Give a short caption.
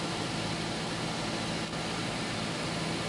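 Aircraft engine and airflow droning steadily inside the cabin on final approach to landing.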